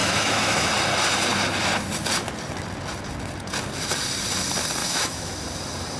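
Novelty ground firework shaped as a fire truck burning with a loud hiss, spitting sparks and later jetting a flame out backward, with a few sharp crackles in the middle; the hiss drops to a quieter level about five seconds in.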